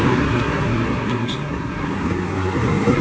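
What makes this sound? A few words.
bus engine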